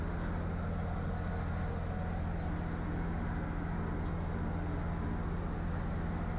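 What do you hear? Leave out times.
Massey Ferguson 254S tractor's diesel engine running steadily under mowing load, heard from inside the cab, with a deep even hum.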